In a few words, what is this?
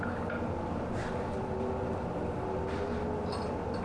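handling clicks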